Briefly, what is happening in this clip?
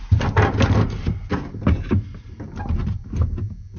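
Irregular metallic knocks, clunks and thuds from tools and a clutch pedal assembly being handled and worked into place under a pickup's dashboard.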